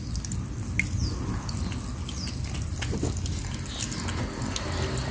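A cat lapping water from a small pond, a series of small wet clicks, over a steady low rumble.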